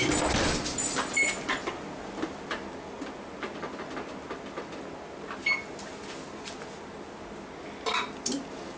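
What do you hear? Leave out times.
A foil-covered pan rustling and scraping as it slides onto an oven rack.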